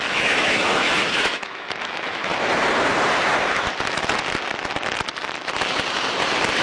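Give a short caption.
Scuba diver breathing through a regulator underwater.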